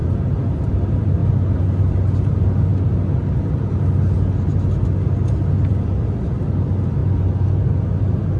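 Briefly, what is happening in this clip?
Steady cabin noise of an Embraer E190 airliner in cruise, heard from an economy seat: an even drone of its two General Electric CF34-10E turbofan engines and the airflow, strongest in a low hum.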